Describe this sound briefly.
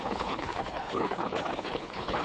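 Wind buffeting the camera microphone while an electric mountain bike descends a rough dirt trail, with tyres rumbling and the bike knocking and rattling over bumps.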